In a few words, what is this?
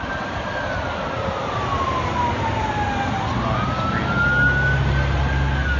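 siren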